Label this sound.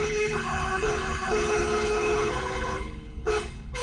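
bus horn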